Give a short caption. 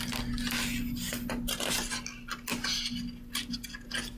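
Pages of a picture book being turned and handled: scattered paper rustles and light clicks.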